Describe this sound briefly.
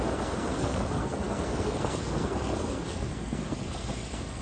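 Steady rush of wind buffeting the microphone, with water rushing along the hull of a narrow wooden river boat under way.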